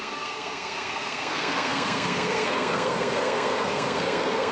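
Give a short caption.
Skånetrafiken Pågatåg X61 electric multiple unit approaching and passing over a level crossing.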